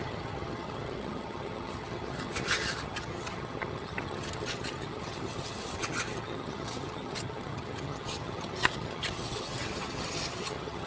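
Pages of a handmade paper booklet being handled and turned by gloved hands: scattered paper rustles and small clicks, one sharp tick a little before nine seconds in. Under them runs a steady low background noise.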